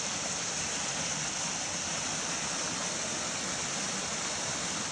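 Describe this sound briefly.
Creek water rushing over rock ledges and small cascades: a steady, unbroken rush of water.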